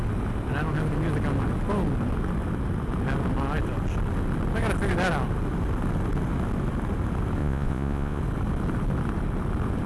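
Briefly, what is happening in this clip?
Steady wind rush and road noise on a helmet-mounted microphone while riding a Can-Am Spyder F3 at highway speed, with the engine running underneath.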